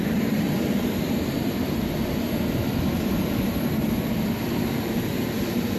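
Industrial blower equipment running with a steady whir, strongest as a low hum with an even hiss over it.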